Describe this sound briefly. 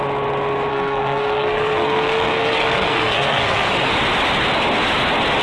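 ParkZone F-27B Stryker's brushless electric motor and propeller whining over heavy wind rush on the onboard camera.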